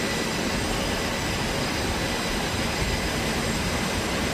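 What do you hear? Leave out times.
Jet engines running on an aircraft carrier's flight deck.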